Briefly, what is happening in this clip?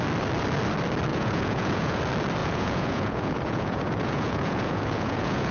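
Steady, loud rush of wind buffeting the microphone on a moving scooter, with the ride's engine and road noise mixed in beneath it.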